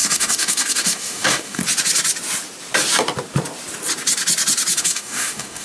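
Sponge ink-blending tool scrubbed in quick short strokes over the edges of card stock and dabbed on an ink pad, a rapid rhythmic rubbing with a few louder knocks about one and a half and three seconds in.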